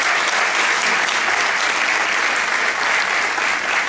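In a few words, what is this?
applause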